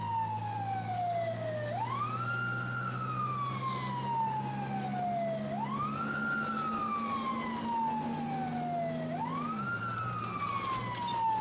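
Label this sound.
fire truck siren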